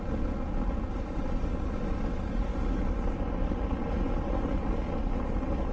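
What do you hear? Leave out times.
Motorcycle engine running at a steady cruising speed on an open highway, an even, unchanging drone with wind and road rumble underneath.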